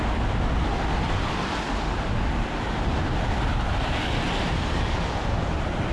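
Wind buffeting the microphone of a camera on a moving bicycle: a steady rumbling rush with no breaks.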